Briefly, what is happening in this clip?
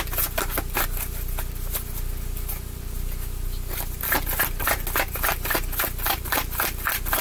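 Tarot deck being shuffled in the hands, a fast run of card snaps and flicks.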